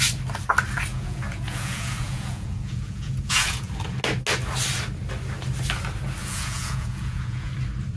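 Printed booklet pages and a folded paper poster being handled on a table: pages turned, sheets slid and laid flat, giving a string of short papery rustles that die away near the end, over a steady low hum.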